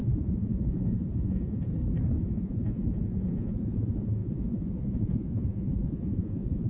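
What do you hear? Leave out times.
Boeing 737-900ER jet engines heard from inside the cabin: a low hum at low thrust.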